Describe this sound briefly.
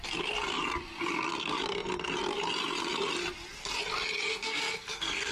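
Motorized equine dental float running and grinding down a horse's lower cheek teeth: a steady motor whine over a harsh rasping grind, dropping out briefly several times as the float is eased off the teeth.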